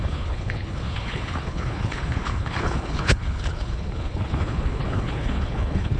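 Wind buffeting the microphone of a camera moving along a gravel trail, a steady low rumble, with faint scattered ticks from the gravel and one sharp click about three seconds in.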